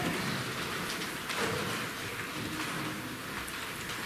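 A steady, even hiss like rain, with a few faint soft tones beneath it.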